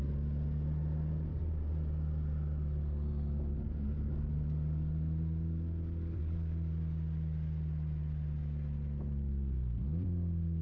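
Engine and exhaust drone of a Honda car with no catalytic converter and no rear muffler, only an oversized mid-pipe resonator, heard from inside the cabin: a steady low drone while cruising. Near the end the revs briefly drop and climb again, as at a gear change.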